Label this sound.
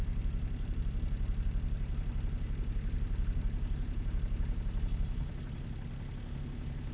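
car engine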